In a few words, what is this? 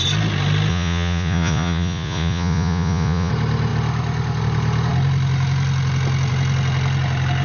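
diesel engine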